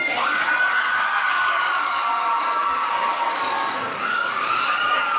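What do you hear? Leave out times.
Crowd of students in the bleachers cheering and screaming.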